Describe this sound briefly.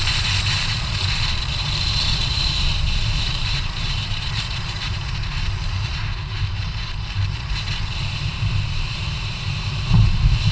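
Wind buffeting the microphone of a camera mounted on a moving bicycle, over the hiss of tyres rolling on asphalt.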